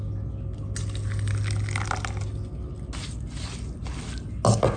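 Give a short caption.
Sliced cucumber and perilla leaves being mixed in a wet sesame-seed seasoning: soft squishing and rustling in short repeated strokes.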